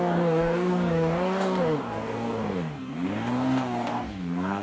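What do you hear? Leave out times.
Off-road 4x4 vehicle's engine running steadily.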